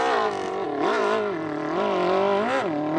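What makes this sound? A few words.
motorcycle engine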